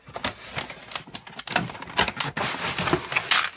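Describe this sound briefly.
Cardboard box and packaging scraping and rustling as the contents of a Plarail toy train set are pulled out, with scattered clicks and clatter of plastic Plarail track pieces being handled and set down.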